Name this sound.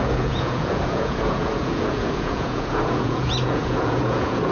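road traffic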